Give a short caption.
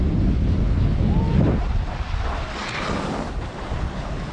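Wind buffeting the microphone of a camera carried by a moving skier, with skis hissing over groomed snow.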